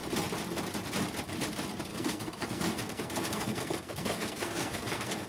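Front-loading washing machine spinning with a brick in its drum, banging rapidly and without a break as it shakes itself apart.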